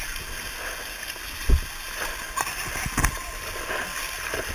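People crawling on hands and knees through shallow wet mud, sloshing and splashing, with two heavy low thumps about one and a half and three seconds in.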